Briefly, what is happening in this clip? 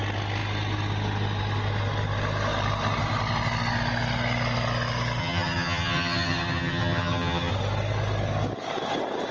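Heavy military wheeled vehicles rolling past in a column, an eight-wheeled Amphibious Combat Vehicle and Joint Light Tactical Vehicles, their diesel engines running with a steady low hum and drivetrain whine.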